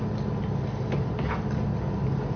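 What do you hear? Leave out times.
Metal spoons tapping and scraping on plates, with scattered eating sounds from rice being eaten by hand and spoon, over a steady low hum.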